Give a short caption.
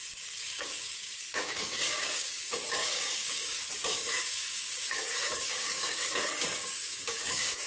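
Sliced onions with chopped ginger and garlic sizzling in hot oil in a stainless steel pot, with a metal spoon scraping and knocking against the pot as they are stirred.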